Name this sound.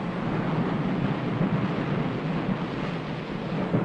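noise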